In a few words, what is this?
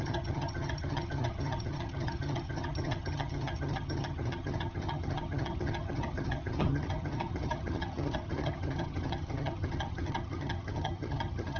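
boat engine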